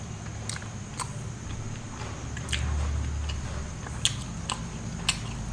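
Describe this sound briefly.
Close-miked mouth sounds of a person chewing a paneer and corn taco.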